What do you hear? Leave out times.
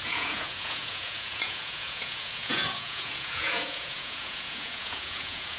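Pork fillet medallions sizzling on a hot steel fire-plate grill, a steady hiss, with a few short clicks of metal tongs lifting food onto a plate.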